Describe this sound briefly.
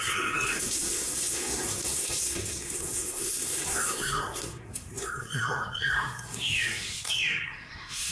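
Water running from a garden hose over a wet long-haired cat and splashing onto concrete while its fur is rubbed by hand.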